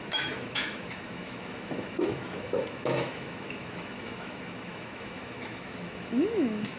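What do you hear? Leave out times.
Metal cutlery clinking and scraping against dishes in scattered knocks.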